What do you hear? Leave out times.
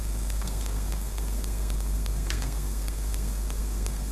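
Steady low electrical hum and hiss, with a few faint, scattered computer keyboard and mouse clicks as code is typed and a document compiled.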